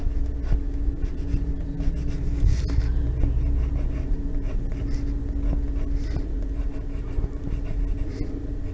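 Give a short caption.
Prismacolor Premier white coloured pencil scratching on paper in short, irregular back-and-forth strokes as highlight lines are drawn, over a faint steady hum.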